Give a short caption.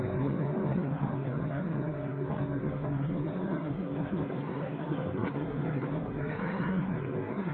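Steady engine hum and road noise heard inside a vehicle's cab while driving at motorway speed.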